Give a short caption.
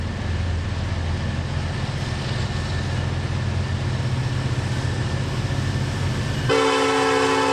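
Norfolk Southern EMD SD70ACE diesel locomotive approaching with a steady low engine rumble.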